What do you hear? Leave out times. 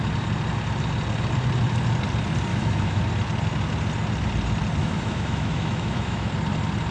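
Heavy emergency vehicles' engines idling with a steady rumble.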